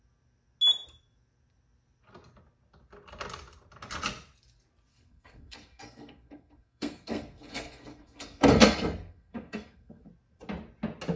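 A short, high beep about half a second in, then a run of clicks, clunks and rattles as the steel cabinet of a Simplex 4006 fire alarm control panel is closed up and handled. The loudest is a heavy thump a little past the middle.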